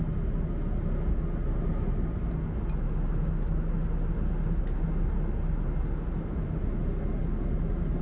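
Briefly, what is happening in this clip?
Steady drone of a jet airliner's cabin in cruise, a deep even rumble of engine and airflow noise.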